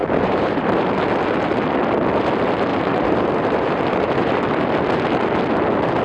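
Loud, steady wind blowing across the microphone, an unbroken rush with no pauses.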